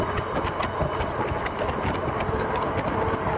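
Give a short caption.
Wind rushing over the microphone and tyre noise of an electric bicycle rolling downhill at speed, a steady dense rush.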